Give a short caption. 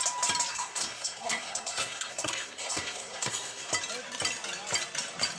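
A crowd of marchers banging pots and pans, a dense, irregular metallic clatter of many overlapping strikes: the noise of a pot-banging protest (casserole march).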